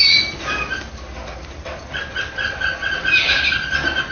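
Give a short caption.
Roller canaries singing.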